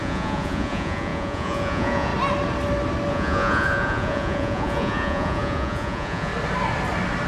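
Loud, steady background din with a constant hum and indistinct voices in the distance.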